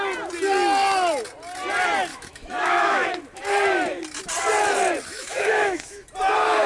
New Years, yelling, noisemakers, count down, distorted CEDARWOOD Lake Muskoka, 000101
New Years Eve countdown, outside, cold, small crowd (1999/2000). MiniDisc recorder with Sony ECM-DS70P.